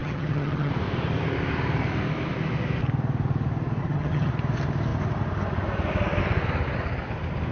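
Road traffic: motor vehicles passing on the road, a steady low rumble with a hiss that swells and fades twice.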